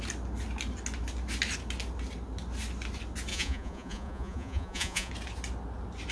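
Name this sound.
dog claws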